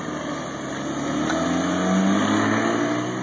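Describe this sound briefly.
Mitsubishi Eclipse coupe's engine accelerating as it drives off.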